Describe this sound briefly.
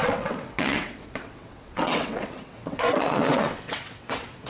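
Irregular clicks, knocks and clatter of hard parts and tools being handled during repair work on an electric water heater.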